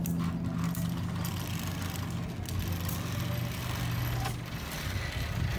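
A motor engine drones steadily at a low pitch and fades out about four and a half seconds in, with a few faint clicks over it.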